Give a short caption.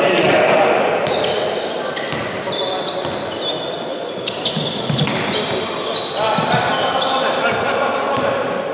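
Basketball being dribbled on a hardwood court, with players calling out to each other.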